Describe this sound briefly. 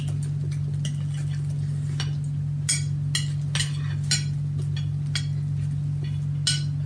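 Forks and cutlery clinking and tapping against plates and food containers in a few scattered sharp taps, over a steady low hum.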